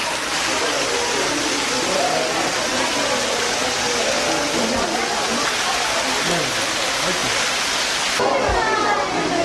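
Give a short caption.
Small rock waterfall splashing steadily, an even rushing of falling water, with indistinct voices of people in the background.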